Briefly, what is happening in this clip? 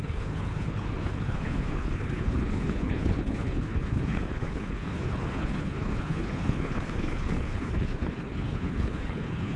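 Wind rushing over a helmet-mounted microphone, with the Vespa GTS300 HPE scooter's single-cylinder engine running underneath.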